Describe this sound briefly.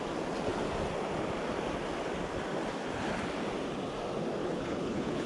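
Sea surf breaking and washing over a sandy beach, a steady rush of waves.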